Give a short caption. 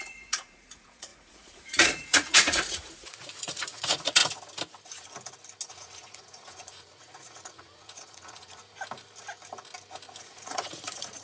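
Irregular rustling, scraping and small plastic clicks from hands handling a slim LED recessed light fixture, its junction box and wiring.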